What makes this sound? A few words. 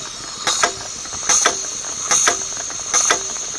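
burner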